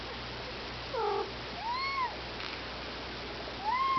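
Siamese kitten mewing three short times, each mew gliding up and then down in pitch.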